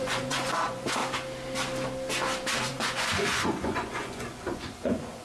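Wooden board knocking and clicking as it is pushed into place on a pegboard, then hand saws clattering against each other on a wooden workbench as they are handled, loudest about three and a half seconds in.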